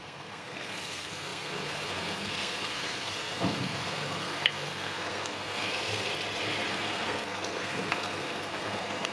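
Bakwan sayur (vegetable fritters) deep-frying in hot oil in a wok: a steady sizzle with scattered small pops, growing louder about half a second in.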